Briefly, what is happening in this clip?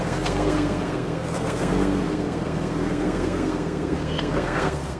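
Jeep engine running at low revs while rock crawling, its pitch rising and falling as the throttle is worked over the rocks, with a few short sharp knocks.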